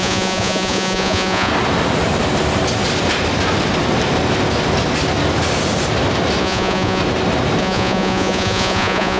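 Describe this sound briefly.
Pacepacker open-mouth bagging machine running.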